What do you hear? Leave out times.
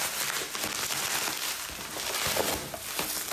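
Black plastic mailer bag crinkling and rustling as it is torn open by hand.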